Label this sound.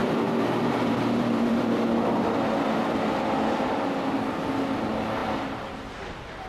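boat engine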